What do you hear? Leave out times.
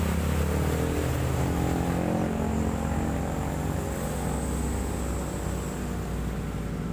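An intercity bus drives past on a wet road.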